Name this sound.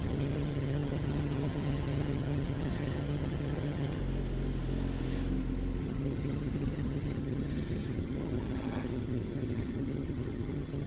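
motorcycle engine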